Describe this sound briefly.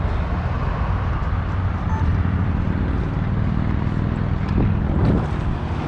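A motor engine passing at a distance.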